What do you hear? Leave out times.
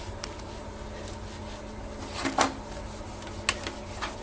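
Cloth and gloved hand wiping the plastic toilet seat frame and hinge cover: faint rubbing with a few light knocks and squeaks.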